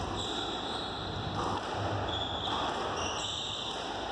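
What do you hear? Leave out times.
Squash rally heard through the glass court wall: faint squash-ball strikes and players' footsteps over steady room noise.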